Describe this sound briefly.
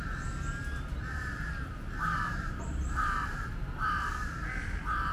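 Crows cawing over and over in long runs of short calls, over a steady low rumble.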